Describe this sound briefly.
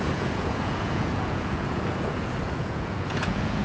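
Street traffic: cars passing and engines running.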